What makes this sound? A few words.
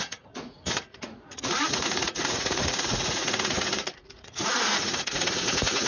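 impact wrench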